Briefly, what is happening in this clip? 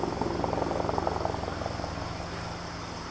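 Distant firefighting helicopter's rotor and turbine drone, steady, as it finishes a water drop and flies off.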